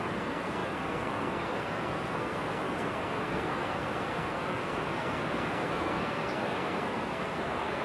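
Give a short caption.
Steady coastal ambience.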